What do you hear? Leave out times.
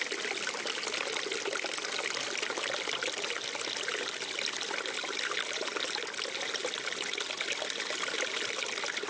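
Small stream of water spilling over a rock ledge and splashing into a shallow pool, a steady close-up trickle and splash.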